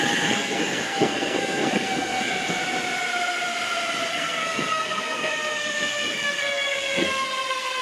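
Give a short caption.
JR Kyushu 811 series electric multiple unit braking into a station: its traction motor and inverter whine falls steadily in pitch, several tones gliding down together, over the rumble of wheels on rail with a few clicks.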